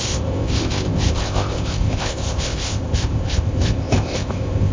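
A sponge rubbing and dabbing paint onto a canvas on an easel in quick, faint, scratchy strokes, several a second.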